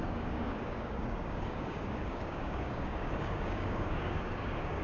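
City street traffic: a steady low rumble of passing vehicles' engines and tyres.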